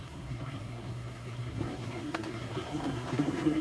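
Hornby OO gauge Class K1 2-6-0 model locomotive running along the track: a steady electric motor hum that grows louder toward the end, with a few light clicks from the wheels on the rails.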